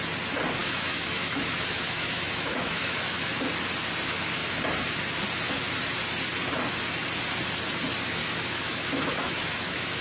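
Sliced peppers, carrots and onion sizzling steadily in a stainless steel sauté pan while being stir-fried, with a short knock or scrape of the wooden spoon against the pan every second or two.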